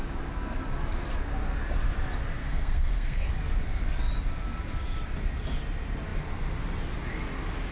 Historical monuments, Birdsong sound, Hot weather, Traffic Sound
15 May, 11:30